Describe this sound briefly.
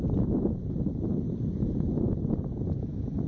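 Wind buffeting the microphone, making a steady low rumble.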